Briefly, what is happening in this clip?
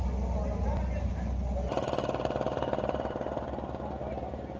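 A low steady rumble.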